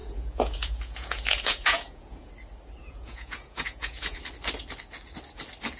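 Potting soil being pressed down and poked around a tree's roots in a pot to work out air pockets: a run of irregular gritty scrapes and small crunchy clicks, coming thicker in the second half.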